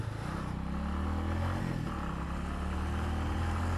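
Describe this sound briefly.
Bajaj Avenger Street 150's single-cylinder engine pulling up a steep, winding hill road, its pitch rising and falling several times through a sharp turn.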